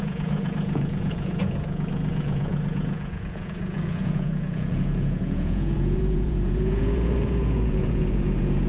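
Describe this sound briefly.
Compact tractor engine running steadily while working.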